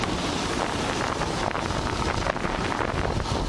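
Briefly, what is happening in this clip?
Steady, loud wind rush buffeting the microphone of a snowboarder riding downhill, mixed with the board scraping and carving over packed, groomed snow.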